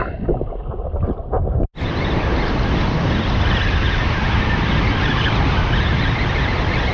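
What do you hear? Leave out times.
Shallow surf washing over sand.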